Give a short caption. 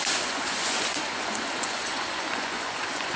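Rustling leaves and branches, with several sharp twig cracks, as someone pushes through dense brush.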